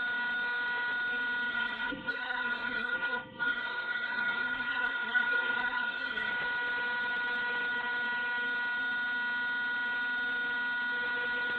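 Horns blaring in one loud, continuous held tone, broken only by two brief dips about two and three seconds in.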